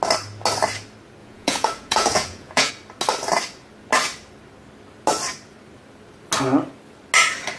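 Metal clinks and scrapes against a stainless steel colander as cooked lardons are scooped out of it onto a bowl of pasta: about a dozen short, irregular knocks.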